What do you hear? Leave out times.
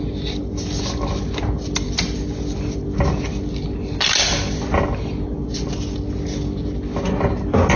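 Pistol disassembly handling noise from a Tanfoglio Stock II. Gloved hands make a series of short metal clicks and clacks as the slide and frame parts are worked, with soft rubbing in between.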